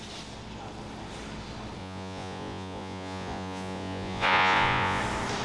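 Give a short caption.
An audience applauding in a large hall. The clapping swells just after a name is called, fades out.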